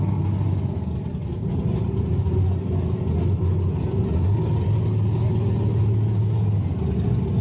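Drag race car's engine idling with a steady low note and a choppy, uneven beat while the car waits at the starting line to stage.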